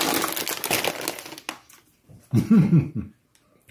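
A burst of crinkling and crunching as Herr's Carolina Reaper cheese curls are handled and bitten into, fading out after about a second and a half. About two and a half seconds in comes a brief, loud vocal sound from one of the tasters.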